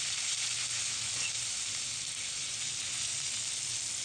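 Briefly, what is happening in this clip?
Chicken legs sizzling on hot stone slabs: a steady, dense sizzle whose character shifts abruptly a few times.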